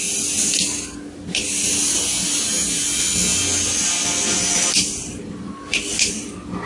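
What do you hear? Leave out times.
Small battery-powered motor of a toy bubble gun whirring as it is switched on.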